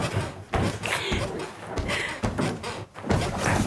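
A person jumping on a bed: an irregular series of dull thuds as bare feet land on the mattress, with a last landing as she drops onto the bed near the end, and excited vocal sounds between the jumps.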